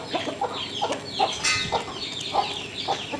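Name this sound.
rooster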